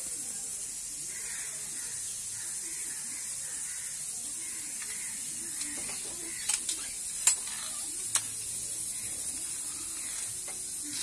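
A steady high hiss with a handful of sharp taps, clustered about six and a half to eight seconds in and once more near the end. The taps come from a thin stick and a wooden board knocking against a concrete floor and wall.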